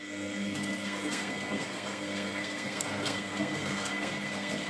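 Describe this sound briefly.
Miele front-loading washing machine's motor turning the drum through a wash rotation, with laundry tumbling inside.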